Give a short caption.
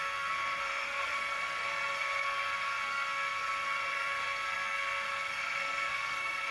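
Sound decoder of an H0-scale ČSD class 751 "Bardotka" diesel locomotive model playing the diesel engine idling steadily. It comes through the model's small onboard speaker, so it sounds thin and has no low end.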